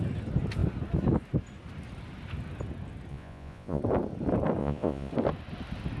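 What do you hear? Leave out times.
Outdoor street ambience: wind buffeting a handheld microphone as a low, uneven rumble.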